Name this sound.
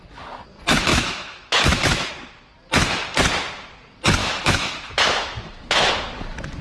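pistol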